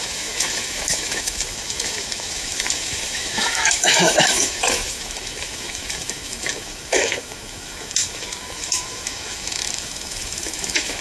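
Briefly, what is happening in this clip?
Bicycles riding past on a sandy dirt track.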